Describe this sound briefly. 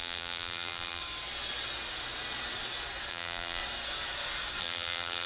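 Festool TS 75 EQ plunge-cut track saw cutting through a plywood sheet along its guide rail: a steady, even, high-pitched rushing sound.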